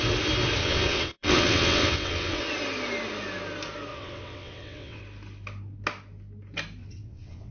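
Electric mixer whipping eggs and sugar for a génoise sponge, its motor running steadily with a brief break about a second in. It then winds down with a falling whine and fades out about halfway through. A few light knocks follow.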